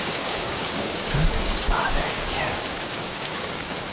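Steady rain ambience, an even hiss of falling rain, with a brief low rumble about one and a half seconds in.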